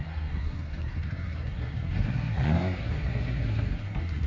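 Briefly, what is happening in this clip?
Off-road 4x4's engine working under load.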